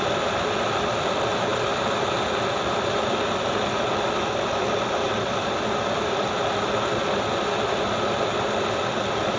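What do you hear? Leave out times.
Glass electric kettle heating water, a steady rushing noise as small bubbles form on the bottom and steam rises, short of a full rolling boil.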